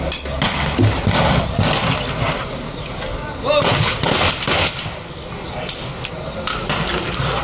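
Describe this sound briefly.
Break-action shotguns firing at clay targets on a trap range.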